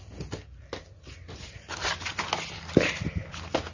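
Scattered soft taps, knocks and rustles of a plush toy and a handheld phone being moved about over a wooden floor, over a faint low room hum.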